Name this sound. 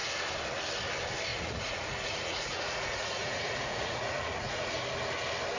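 turboprop airliner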